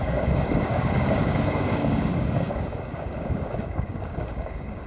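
2015 Scania R410 tractor unit's six-cylinder diesel engine pulling away, loud at first and fading off after about three seconds as the truck moves away.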